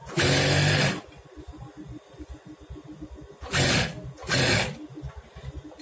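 Industrial sewing machine stitching a trouser hem in three short bursts, the first about a second long and two briefer ones near the middle. A quieter low hum runs between the bursts.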